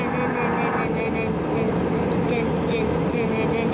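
Steady cabin noise of a jet airliner in flight, engines and airflow making an even rushing sound with a steady hum under it.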